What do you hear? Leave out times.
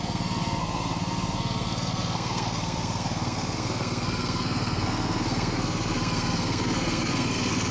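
Power tiller's single-cylinder diesel engine running steadily under load as its rotavator churns flooded paddy mud.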